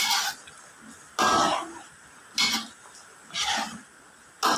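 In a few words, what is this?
ladle and wok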